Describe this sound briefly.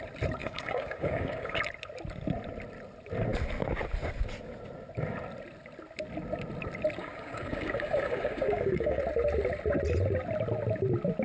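Underwater sound from a camera in the water: a muffled wash of moving water scattered with sharp clicks and knocks.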